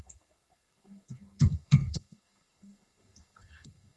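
A few faint computer keyboard keystrokes, clustered about one and a half to two seconds in, with quiet room tone around them.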